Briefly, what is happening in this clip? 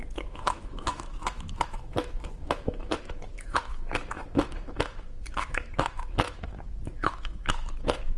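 Biting and chewing a slab of frozen passion fruit ice: many sharp crunches and cracks in quick succession.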